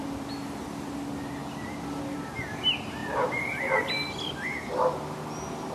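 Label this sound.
dog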